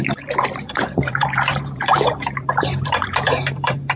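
Water splashing and sloshing irregularly as bare feet kick in the water beside an inflatable pool float.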